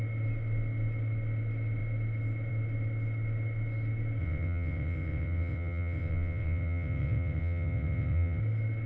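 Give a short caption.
Volvo L70 wheel loader's diesel engine running steadily, heard from inside the cab.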